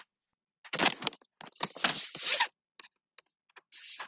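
Scraping and rustling as the whiteboard set-up is shifted, in two stretches, followed by a few light clicks.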